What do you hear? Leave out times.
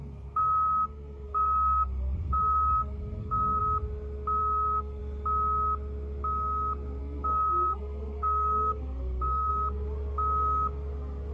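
Caterpillar M322D MH wheeled material handler's diesel engine running.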